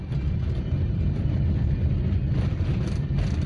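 Car engine and tyre noise heard inside the cabin while driving, a steady low rumble with a few light ticks.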